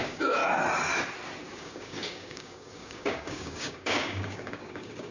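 Handling noises as a power wheelchair's controller cable is plugged back into its connector, with a sharp plastic click about four seconds in and a few fainter knocks before it. A brief vocal noise of breath or effort comes at the start.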